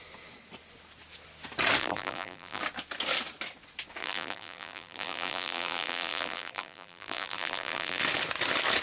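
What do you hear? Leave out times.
Plastic bag rustling and crinkling as it is handled, in several bursts after a quiet start.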